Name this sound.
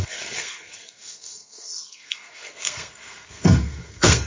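pouring water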